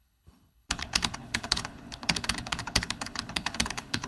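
Olivetti Lettera 22 portable typewriter being typed on fast: a rapid run of key and type-bar clacks, about eight to ten a second, starting about a second in.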